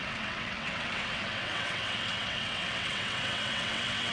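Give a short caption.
Fendt 936 tractor's six-cylinder diesel driving a crane-fed wood chipper that is chipping branches, with a few short cracks of wood.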